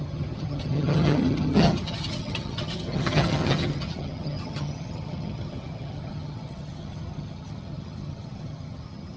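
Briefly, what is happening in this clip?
A KamAZ dump truck lying on its side is pulled upright by an excavator, with the excavator's diesel running steadily underneath.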